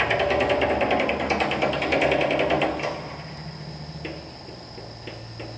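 Chipping hammer knocking dried concrete off a concrete mixer truck's drum: a fast, even rattle of many blows a second that stops about three seconds in, followed by a few single knocks.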